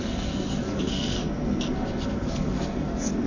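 Felt-tip marker drawing a curve on paper: a scratchy stroke lasting about half a second just after the first second, then a few short quick strokes near the end.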